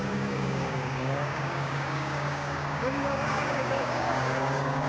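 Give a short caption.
Several cars' petrol engines revving hard and changing gear as they lap a race track, the engine note rising and dropping again and again as each car passes.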